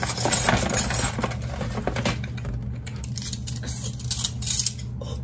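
Packaged set of metal flatware handled and shaken, the pieces clinking and rattling against each other inside plastic-and-card packaging, which crinkles along with them. The loudest rattle comes near the end.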